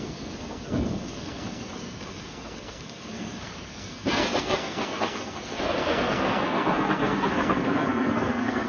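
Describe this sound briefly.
Heavy thunderstorm rain pouring steadily, with thunder.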